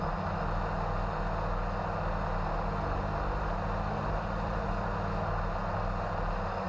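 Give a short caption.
Multirotor drone's motors and propellers running in flight, a steady hum that holds the same pitch throughout, heard through the camera carried on the drone.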